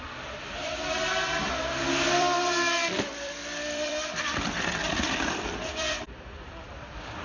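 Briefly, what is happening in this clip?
A high-performance car engine accelerating hard, its pitch climbing and dropping back through several gear changes, with sharp cracks around the shifts.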